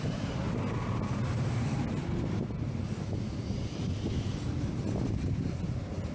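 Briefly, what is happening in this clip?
DB class 628 diesel multiple unit passing close by: the engine rumbles under the clatter of the wheels on the rails, with irregular knocks over the rail joints.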